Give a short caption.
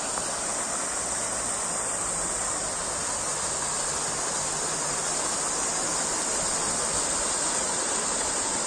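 Ornamental fountain's tall jets and small nozzles splashing steadily into the basin: a continuous hiss of falling water.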